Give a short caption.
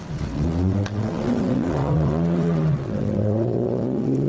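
A metal spatula scraping and tapping on a flat-top griddle while shredded onion sizzles.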